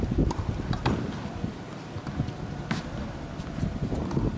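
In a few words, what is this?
tennis ball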